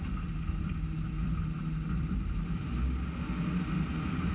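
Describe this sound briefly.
Utility tractor rig (yard tractor) engine running steadily under way, heard from inside the cab.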